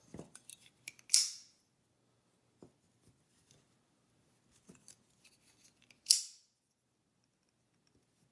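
Folding knives being handled, set down and slid on a paper towel over a table: a few light taps and clicks, and two short rustling swishes, about a second in and about five and a half seconds in.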